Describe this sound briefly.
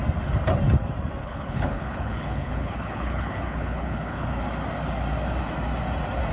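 Heavy diesel engines of a loaded log truck and a knuckleboom log loader running steadily, with a few sharp knocks along the way.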